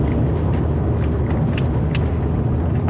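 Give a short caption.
Steady low hum of a car's engine and road noise inside the cabin while driving, with scattered small creaks and clicks.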